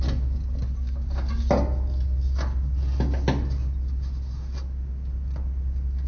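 Scattered light clicks and knocks as a fuel sending unit is wiggled up out of its hole in the top of a truck fuel tank, the strongest about one and a half seconds in. A steady low hum runs underneath.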